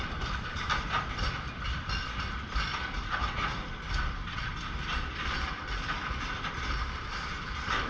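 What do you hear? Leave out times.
Freight train of tank cars rolling past: steel wheels clattering and clicking over the rail joints, with a steady high-pitched squealing tone from the wheels on the rails.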